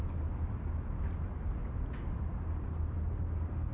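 Steady low outdoor rumble with a few faint ticks, the kind a breeze or distant traffic makes on a phone microphone.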